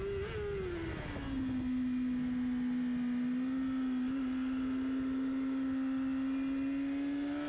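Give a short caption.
2019 BMW S 1000 RR's inline-four engine at racing speed.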